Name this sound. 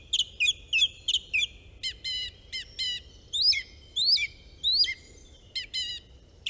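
cisticola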